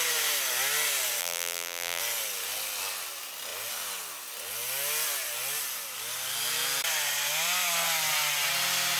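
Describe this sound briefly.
Gas chainsaw cutting through the trunk of a fallen tree, its engine pitch rising and falling again and again as it is revved and dragged down in the cut.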